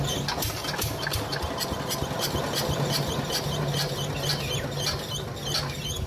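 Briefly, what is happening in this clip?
Hand-cranked single-cylinder water-cooled diesel engine of a 7.5 kVA generator turning over and running unevenly.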